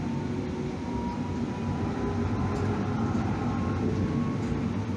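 Calgary CTrain light-rail car running along the track, heard from inside: a steady rumble of wheels and motors with faint whining tones that drift slightly in pitch.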